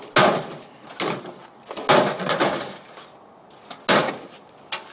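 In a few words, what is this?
microwave oven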